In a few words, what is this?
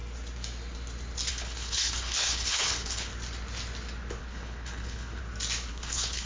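card pack wrapper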